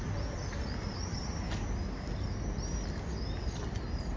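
Small songbirds chirping: short, high, arched notes repeated two or three times a second, over a steady low background rumble.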